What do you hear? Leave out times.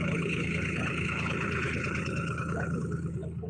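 Diesel tractor engine idling steadily, with voices in the background.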